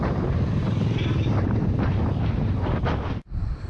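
Wind noise on the microphone of a camera riding on a moving bicycle, mixed with road traffic. The sound cuts off abruptly about three and a half seconds in, then carries on quieter.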